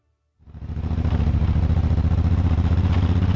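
Adventure motorcycle engine running at steady low revs, starting about half a second in.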